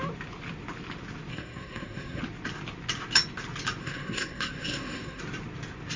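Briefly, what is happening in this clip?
A cat gives one long meow that falls slightly in pitch.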